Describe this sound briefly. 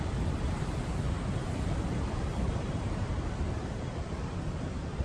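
Wind buffeting the microphone, over a steady hiss of ocean surf breaking on the shore.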